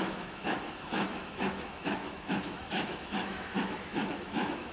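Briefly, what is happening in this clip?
Steam locomotive's exhaust chuffing as it pulls a train away.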